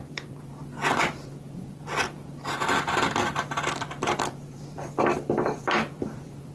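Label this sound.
wood chisel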